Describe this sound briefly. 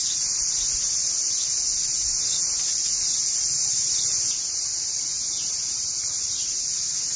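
Dense, steady high-pitched chorus of insects.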